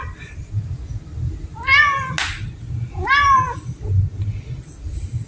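Red tabby cat meowing three times: a short meow at the start, then two longer ones about a second and a half apart, each rising and then falling in pitch. A single sharp click comes just after the second meow.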